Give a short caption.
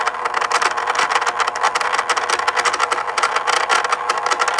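Stepper motor, set to eighth-step mode, turning the knob of an old NTC antenna rotator control box toward a set target position: a steady mechanical whir with fast, dense clicking.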